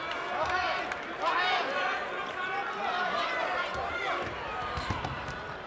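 Basketball arena crowd noise, with voices calling out over the play and players running on the hardwood court.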